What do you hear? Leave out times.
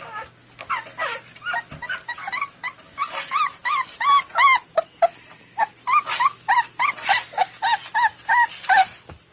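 Three-and-a-half-week-old American Staffordshire terrier puppies whimpering and yelping.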